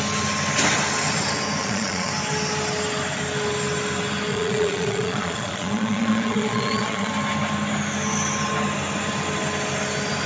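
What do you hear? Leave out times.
Amphibious excavator's diesel engine running steadily under working load, with higher whining tones that come and go and shift in pitch.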